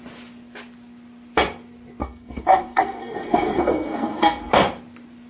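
Metal clinks and knocks as 6-71 blower rotors are set down into the aluminium blower case, touching the case and each other. A handful of sharp knocks come in the second half, the loudest one about four and a half seconds in.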